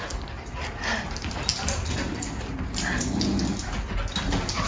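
A wire fox terrier and a black curly-coated dog play-wrestling: quiet whimpers and a low growl a little past the middle, over soft scuffling.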